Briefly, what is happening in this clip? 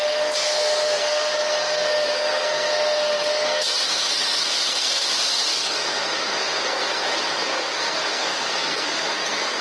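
Steady noise of running gear-cutting machines and an industrial robot arm loading gears.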